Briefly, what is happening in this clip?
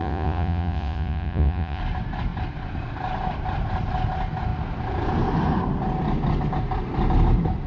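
Cabover semi tractor's diesel engine running.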